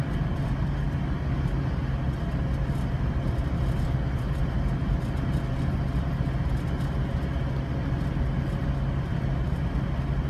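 Car driving steadily along a road, heard from inside the cabin: a constant low engine hum under even tyre and road noise.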